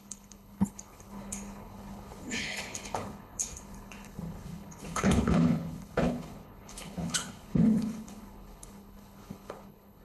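Clattering knocks and clicks as the Suzuki TL1000S's air cleaner box is handled and its wiring connectors unclipped, the loudest knocks falling between about five and a half and seven and a half seconds in, over a faint steady hum.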